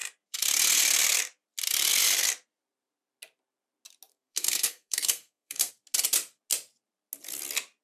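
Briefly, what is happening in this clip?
Small neodymium magnetic balls clicking and clattering as they snap together, in scattered sharp clicks and quick runs of them.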